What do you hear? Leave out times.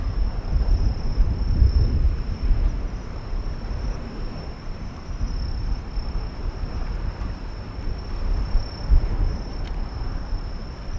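Steady high-pitched insect chorus, a continuous shrill trill that never breaks, over an uneven low rumble that rises and falls.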